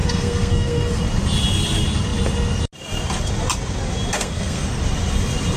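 Steady low rumble of street traffic. Halfway through, the sound drops out for an instant, then comes a loud knock and two sharp metal clacks a little over half a second apart as a hinged metal sandwich toaster is swung open.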